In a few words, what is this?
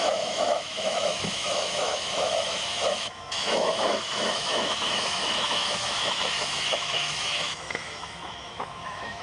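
spray gun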